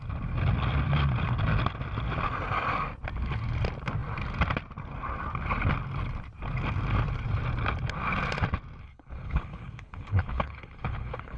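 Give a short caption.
Lego monster truck driving across a wooden floor, its motor running and wheels rolling, heard close up from on board. The sound is loud and dense.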